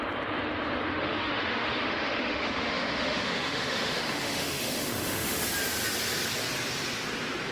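Antonov An-225 Mriya's six turbofan engines as the giant cargo jet passes low overhead: loud, steady jet engine noise. Its hiss grows brighter about halfway through as the aircraft goes over, and a faint whine falls in pitch.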